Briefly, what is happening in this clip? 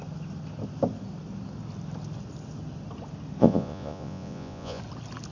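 Canoe being paddled on calm water.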